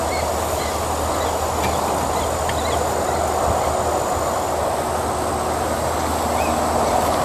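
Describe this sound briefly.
Steady outdoor background noise with a low hum, a thin high steady tone, and many faint, short chirps of small birds scattered throughout.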